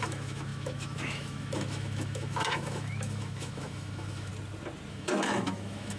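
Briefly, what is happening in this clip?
Scattered clinks and knocks from hands and a tool working on metal parts in a skid steer's engine bay.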